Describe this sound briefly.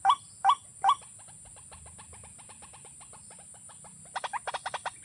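Watercock calling.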